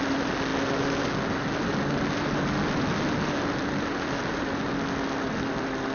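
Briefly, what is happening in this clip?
Brushless electric motor and propeller of a Great Planes Electrifly Super Sportster EP foam RC airplane running in flight: a steady pitched whine over rushing air on the onboard camera.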